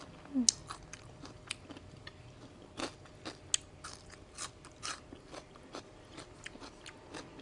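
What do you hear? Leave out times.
A person eating noodle soup close to the microphone.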